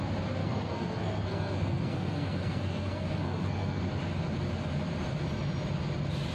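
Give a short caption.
Mercedes-Benz O405G articulated bus heard from inside the cabin.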